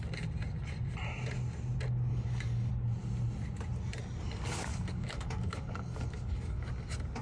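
Hands working wire leads and a screwdriver at an AC disconnect box's terminals: scattered light scraping, rubbing and small clicks, with a brighter scrape about four and a half seconds in, over a steady low hum.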